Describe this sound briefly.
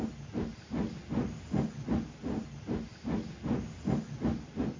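Steam locomotive chuffing steadily.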